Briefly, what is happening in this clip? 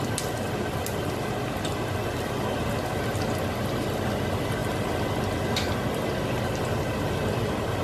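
Peanuts, onions and spices frying steadily in oil in a stainless steel saucepan, with a few sharp clinks of a steel spoon stirring against the pan.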